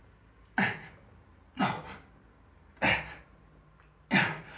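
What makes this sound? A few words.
breathing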